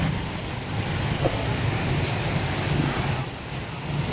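Street traffic passing close by: cars, motorcycles and motorcycle tricycles running in a steady low rumble. A thin high-pitched tone sounds briefly twice.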